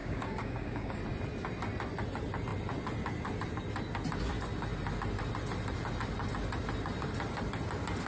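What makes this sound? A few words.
drink dispenser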